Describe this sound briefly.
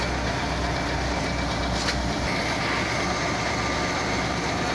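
A diesel engine running steadily, a continuous machine drone with its pitch holding level.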